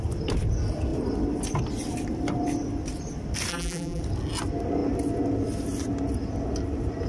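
Steady low engine rumble with a faint hum that drifts in pitch, from a passing motor vehicle or boat. A sharp knock comes just under half a second in, and a smaller one about one and a half seconds in.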